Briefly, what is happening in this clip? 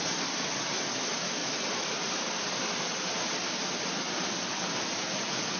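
Plastic-flake colour sorter line running: a steady, loud rushing din of flakes pouring through the machine together with its machinery.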